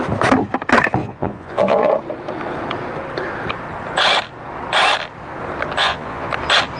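Handling noise from cordless power tools being moved about: scattered clicks and knocks, with two short scraping rustles near the middle, as the hedge trimmer is picked up. No motor runs.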